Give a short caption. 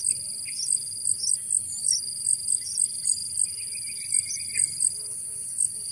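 Insects chirping in a steady high-pitched chorus.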